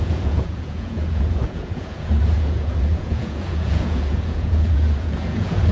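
Wind buffeting the microphone in uneven low gusts on board a moving passenger ferry, over a steady rush of water and the boat's running noise.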